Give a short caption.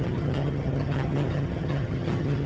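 Old Frick circular sawmill running, its power unit and spinning blade making a steady low drone with no rise or fall in load.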